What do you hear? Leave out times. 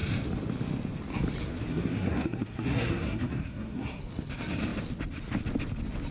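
Wind buffeting an action camera's microphone: an uneven, gusting noise that rises and falls.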